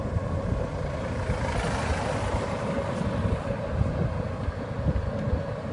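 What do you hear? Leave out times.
Buggy driving along a tarmac road: a steady motor whine over low rumbling road and wind noise.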